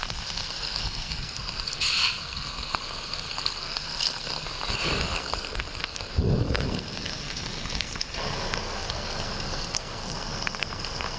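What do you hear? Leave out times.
Heavy rain mixed with hail falling steadily, a dense hiss and patter on the ground.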